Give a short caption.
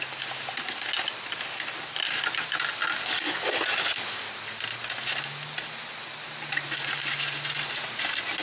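Small, irregular clicks, taps and light rattles of hands handling an LCD monitor panel's sheet-metal frame and fittings while putting it back together.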